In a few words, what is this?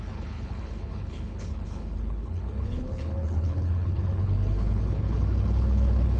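bus engine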